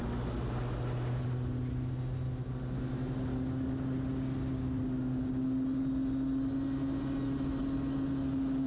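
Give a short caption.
Lambretta racing scooter's two-stroke engine held at high revs at full race pace, heard from onboard with wind rush.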